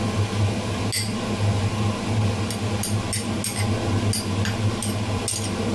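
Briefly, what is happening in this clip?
A metal spoon tapping and scraping against a glass bowl and a ceramic plate: a scattered run of light clinks, over a steady low hum.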